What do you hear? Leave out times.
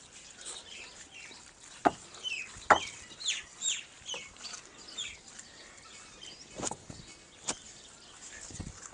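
Fired bricks knocking against each other as they are picked from a rubble pile and stacked.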